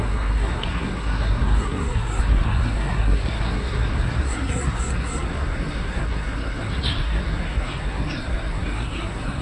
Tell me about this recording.
early morning, traffic sound, birds call, Old community after the demolition of the open space, Binaural recordings, Sony PCM D100+ Soundman OKM II